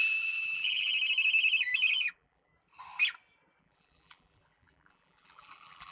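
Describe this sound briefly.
Small electric gear motors of a homemade remote-control toy excavator whining as they drive the arm and bucket. The whine is high and comes in bursts.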